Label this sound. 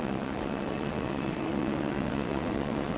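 jet engine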